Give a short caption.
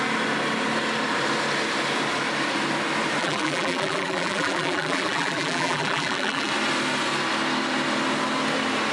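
Terex TS-14B scrapers' Detroit Diesel 4-71 two-stroke engines running hard as the machines cut and haul dirt, with the engine pitch wandering up and down.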